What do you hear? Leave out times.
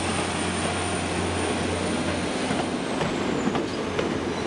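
Class 769 bi-mode multiple unit running past.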